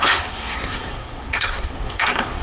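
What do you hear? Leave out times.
Irregular metal clinks, knocks and scrapes of a long screwdriver prying steel brake-shoe springs into place on a truck drum brake.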